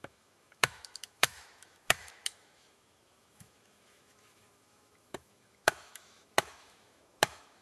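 Batoning: a wooden baton knocks down on the spine of a blade set into a short log, splitting the wood. About a dozen sharp knocks, a quick run in the first two and a half seconds, a pause of about three seconds, then steady strikes roughly every half second to second.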